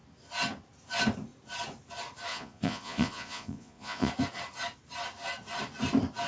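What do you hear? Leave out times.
Steel wool buffing a waxed lamp finish by hand.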